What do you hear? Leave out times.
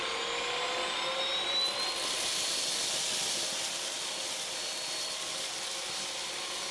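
Hosome 22.2 V cordless stick vacuum running.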